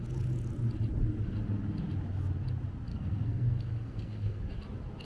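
Low, steady rumble of city street ambience with faint light ticks scattered through it, played backwards.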